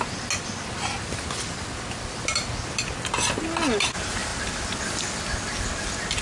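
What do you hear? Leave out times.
Metal spoons clinking and scraping against ceramic plates and a steel serving tray as food is scooped: scattered sharp clinks at irregular intervals.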